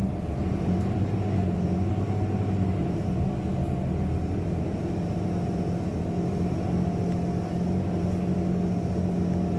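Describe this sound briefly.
Steady engine drone of a city bus heard from inside the cabin as it drives along, with brief faint voices at times.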